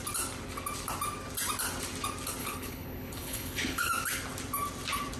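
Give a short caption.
A pitbull chewing at a squeaky dog toy: the squeaker gives short squeaks with clicky chewing sounds between them.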